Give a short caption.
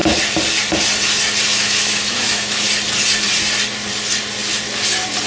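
Butter and flour sizzling in a nonstick frying pan as a roux browns, stirred and scraped with a spatula.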